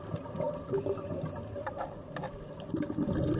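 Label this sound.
scuba regulator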